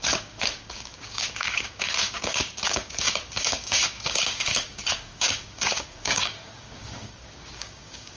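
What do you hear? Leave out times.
A deck of oracle cards being shuffled by hand: a long run of quick, crisp card clicks and flicks.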